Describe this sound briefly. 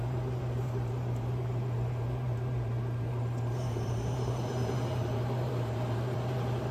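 Hwacheon Mega 95 CNC gap-bed lathe running with its spindle and chuck turning: a steady machine hum with a strong low drone and fainter higher tones.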